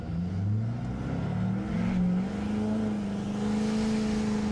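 Chevrolet Silverado 2500's Duramax turbo-diesel V8 under a full-throttle launch, heard from inside the cab: the engine note climbs in pitch in steps over the first couple of seconds, then holds steady at a high pitch while a hiss grows.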